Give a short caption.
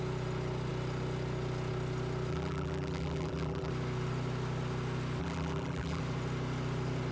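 John Deere TRS 24 snowblower's small four-stroke engine running steadily, close by and loud.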